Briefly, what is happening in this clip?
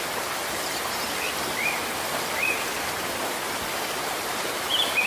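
Steady rain falling on foliage, a continuous even hiss.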